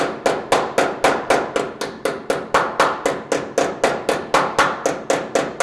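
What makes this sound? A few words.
hammer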